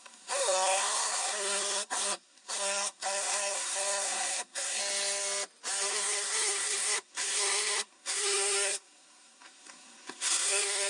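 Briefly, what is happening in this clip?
Cordless power tools, a drill and a Makita jigsaw, cutting a round opening for a subwoofer in a boat's seat top.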